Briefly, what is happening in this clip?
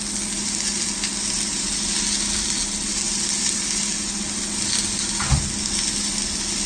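Chicken burger patty frying in a thin film of oil in a small nonstick pan: a steady sizzle.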